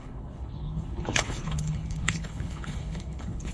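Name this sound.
keys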